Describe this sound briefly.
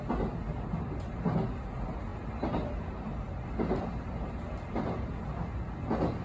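Electric train running along single track, heard from inside the car.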